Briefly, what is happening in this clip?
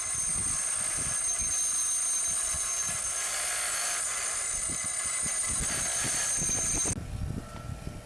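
Bench grinder wheel grinding a welded steel driveshaft end, a loud, steady high grinding screech as the weld is ground down.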